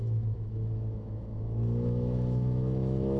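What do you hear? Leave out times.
Renault Mégane's engine heard from inside the cabin under hard acceleration.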